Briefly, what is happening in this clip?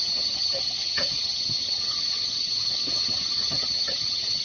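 A steady, high-pitched insect drone, with scattered light taps and crunches of footsteps and a wooden dibbling pole striking dry, burned soil.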